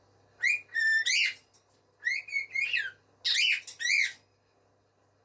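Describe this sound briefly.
Male cockatiel repeatedly calling to his mate.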